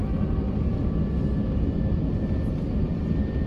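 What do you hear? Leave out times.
Steady cabin noise inside an Airbus A380 descending on approach: an even low rumble of airflow and engines.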